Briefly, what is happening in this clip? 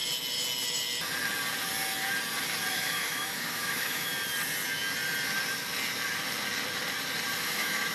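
Electric power tool working steel, a steady grinding noise with a motor hum.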